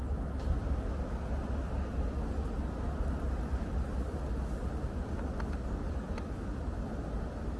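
Steady low outdoor rumble of background noise, with a couple of faint ticks in the second half.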